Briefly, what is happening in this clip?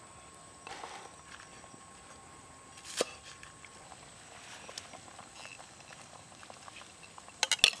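Cow feet soup bubbling in a steel wok over a campfire, with a metal ladle clinking and scraping against the pan.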